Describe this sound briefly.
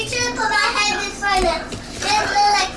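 High-pitched, child-like voices talking in several short phrases in the background.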